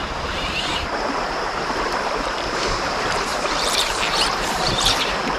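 River current flowing steadily, water rippling and lapping around a wading angler, with a few brief light high sounds on top.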